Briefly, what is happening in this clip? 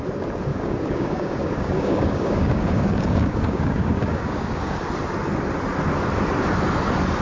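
Wind buffeting an action camera's microphone while riding along a path, a steady loud rumbling rush with road noise underneath.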